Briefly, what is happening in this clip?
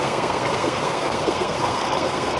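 A small rocky mountain stream trickling and splashing over mossy stones.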